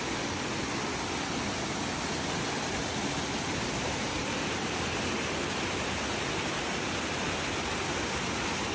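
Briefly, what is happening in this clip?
Small waterfall cascading over boulders into a rocky stream.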